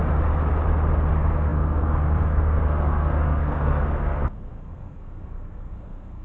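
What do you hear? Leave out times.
Vehicle driving along a road, heard from on board: steady engine hum with road and wind noise.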